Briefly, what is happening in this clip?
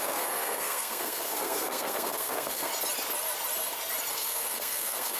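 Sandpaper scraping over a fiberglass boat hull: a steady, rough rasping with a thin wavering high squeal on top.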